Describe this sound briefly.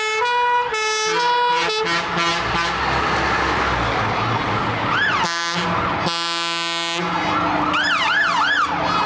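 A convoy of fire engines passing with sirens going.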